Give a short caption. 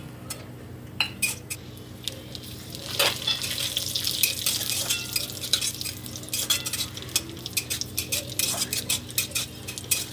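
Cashews and raisins sizzling as they fry in a little oil in a metal kadai.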